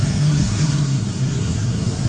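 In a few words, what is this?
vehicle engine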